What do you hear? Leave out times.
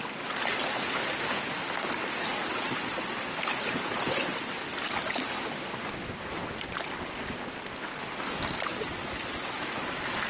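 Water swishing and lapping around a kayak hull as it is paddled, a steady rush with a few sharp splashes or knocks.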